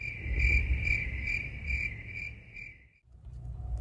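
Insect chirping: a steady high trill that pulses about twice a second over a faint low rumble, cutting off about three seconds in.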